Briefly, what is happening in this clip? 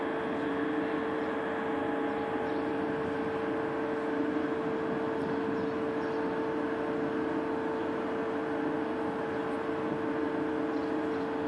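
Steady drone of a container ship's engines and machinery, with a constant hum.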